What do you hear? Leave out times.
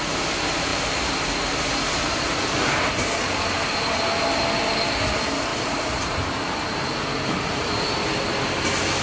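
Carpet extraction machine running with its vacuum suction on, a steady mechanical whine and rush.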